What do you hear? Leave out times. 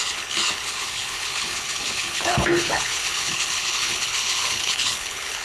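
Small plastic toy car rattling and knocking on a wooden board top as a child pushes it.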